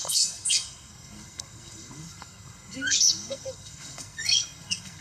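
Newborn macaque crying: three short high-pitched squeals in the first second, then rising squeals about three seconds in and again near the end.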